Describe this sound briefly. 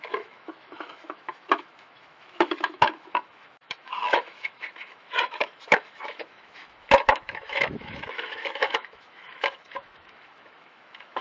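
Wooden peanut feeder box knocking and scraping on stone paving slabs as a badger noses and shoves it around, in irregular clatters with a few sharp knocks.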